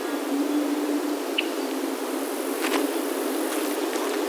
Orthoptères, oiseaux et amphibiens dans les marais à Scirpe au bord du Saint-Laurent, juillet 2013
QC, Canada, 22 July 2013, 10:00